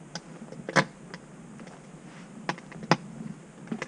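A handful of irregular sharp clicks and snaps from someone walking on the forest floor with a handheld camera: footsteps on twigs and handling noise. The loudest click comes about a second in.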